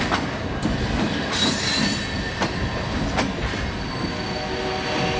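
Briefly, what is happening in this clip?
A train rolling past: a run of sharp clicks and clanks from the wheels on the rails, with wheels squealing.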